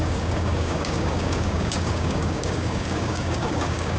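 Steady, quiet low hum of an ambience bed, with scattered faint crackling ticks.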